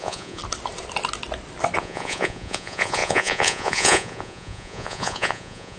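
French bulldog chewing a banana slice: a run of quick mouth clicks and smacks that grows busier and louder, peaking about three and a half seconds in, then dies down to faint ticks.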